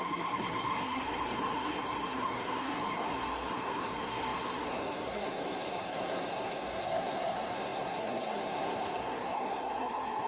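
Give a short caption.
BART train standing at the platform with a pulsing low hum.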